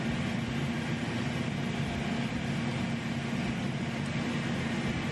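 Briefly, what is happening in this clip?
Steady loud mechanical drone with a low hum, unchanging throughout.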